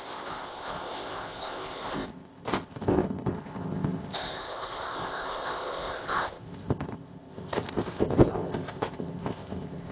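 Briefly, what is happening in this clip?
Big-game lever-drag fishing reel working under heavy load, with mechanical clicking and whirring, during a long fight with a bluefin tuna. Stretches of high hiss come and go, with scattered knocks.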